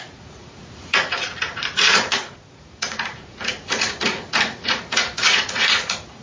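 Quick clicks and knocks from a rod holder being handled and fitted to its base plate. They come in two runs, a short one about a second in and a longer one of several clicks a second near the middle.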